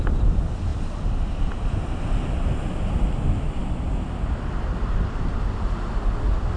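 Wind buffeting the microphone with a heavy, uneven rumble, with ocean surf washing behind it.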